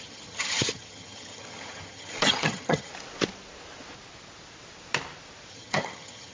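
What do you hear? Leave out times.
Hatchet chopping and splitting firewood logs on a wooden chopping block.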